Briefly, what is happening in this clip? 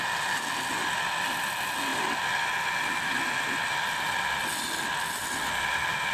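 Wood lathe running with a steady whine while a hand-held turning tool scrapes and cuts a spinning wooden spindle, a hissing shaving sound over the motor.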